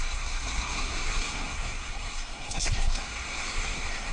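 Yamaha motorcycle engine running steadily while riding over an unpaved gravel road, with a short cluster of rattling clicks about three seconds in.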